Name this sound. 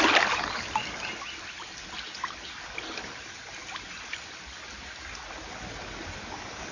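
water splashing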